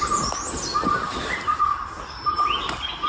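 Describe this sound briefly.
Forest birds calling: many short chirps and whistles from several birds over a continuous high, beaded trill.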